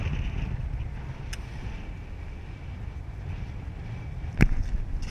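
Wind buffeting the microphone in a steady low rumble, with a few sharp clicks, the loudest a little before the end.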